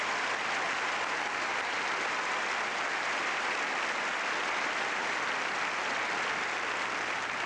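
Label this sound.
audience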